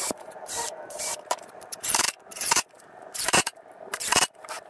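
A string of short, irregular scrapes and rubs from a board and tools being handled on a wooden workbench.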